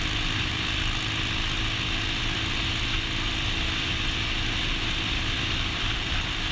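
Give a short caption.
Motorcycle engine running at a steady cruising speed under a constant rush of wind on the microphone, with no shifts or revving.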